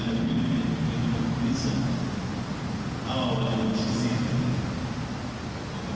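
A man's voice speaking through a handheld microphone, in two stretches, over a steady background hiss.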